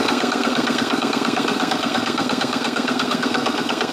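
A 1999 Polaris SLH 700 twin-cylinder two-stroke engine being cranked over by its electric starter during a compression test. It makes a rapid, even chugging beat of compression pulses, and the magneto-side cylinder builds to about 139 psi.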